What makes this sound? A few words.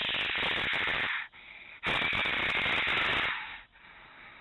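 hiss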